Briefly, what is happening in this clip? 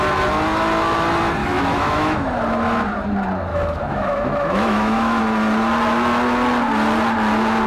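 Drift car's engine at high revs, heard from inside the cabin, its pitch rising and falling with the throttle through the slide.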